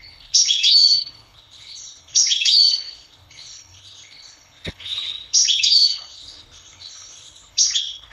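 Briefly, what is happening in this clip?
European goldfinch singing.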